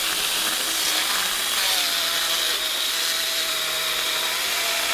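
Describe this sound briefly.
18V battery-powered mini chainsaw (Makita battery-compatible) running and sawing through a small log.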